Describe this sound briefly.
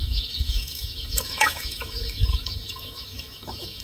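Outdoor ambience: hens clucking faintly in the background over irregular low rumbling from wind on the microphone.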